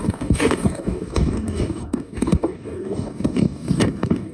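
Irregular knocks, taps and rubbing from handling close to the microphone, as a boxed action-figure toy is wrestled out of its cardboard-and-plastic packaging.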